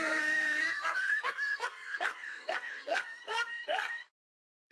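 Loud laughter in a quick rhythmic run of 'ha' bursts, about two or three a second. It cuts off abruptly about four seconds in and starts again near the end.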